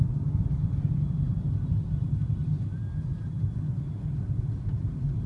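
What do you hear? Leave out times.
Steady low rumble inside a taxi's cabin as the car drives through city traffic.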